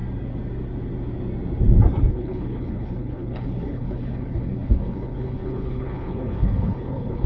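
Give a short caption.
Road and engine noise inside a car cruising on an expressway.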